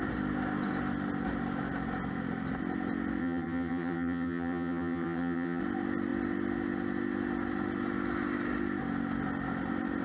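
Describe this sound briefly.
Lexmoto Milano scooter's engine running at road speed, heard from the scooter itself, its pitch dropping and climbing a few times as the throttle is eased and opened, over steady wind and road noise.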